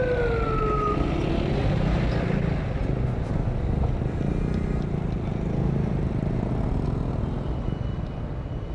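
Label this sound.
ambulance siren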